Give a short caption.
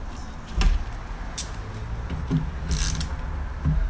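Hand ratchet clicking as a radiator fan mounting bolt is run in: a few separate metal clicks and knocks.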